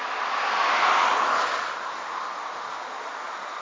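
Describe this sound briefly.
Steady traffic noise.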